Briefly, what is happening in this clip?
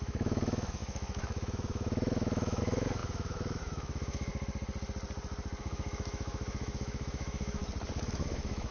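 Trials motorcycle engine running at low revs on a steep descent, with several brief rises in revs, and the tyres crunching over dry leaves and twigs.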